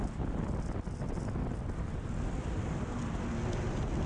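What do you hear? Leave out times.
KTM 690 SMC R supermoto's single-cylinder engine pulling hard at track speed, its pitch climbing and dropping again and again through gear changes and braking for corners, over heavy wind rush.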